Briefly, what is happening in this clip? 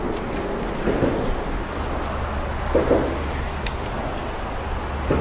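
Steady wind rumble on the microphone, with water lapping and knocking against the boat's hull at irregular intervals and two sharp clicks.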